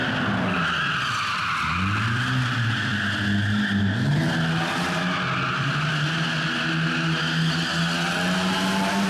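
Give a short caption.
Rally car engines revving hard and dropping back again and again as the cars slide through tight turns, with tyres skidding on the loose surface. The cars include a BMW 3 Series (E36) and an Opel Astra.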